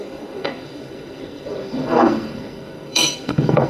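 Cookware handled in a kitchen: a soft knock about two seconds in, then a sharp, ringing metallic clink of a pan or utensil about three seconds in, followed by a brief knock or two.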